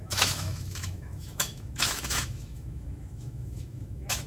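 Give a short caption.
A long-handled digging tool chopping and scraping into soil: about six irregularly spaced strikes.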